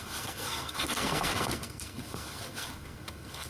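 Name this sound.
handling noise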